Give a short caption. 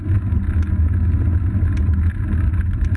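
Wind and road vibration picked up by a seat-post-mounted GoPro Hero 2 in its housing on a moving road bike: a steady low rumble with frequent small clicks and rattles from the bumps in the asphalt.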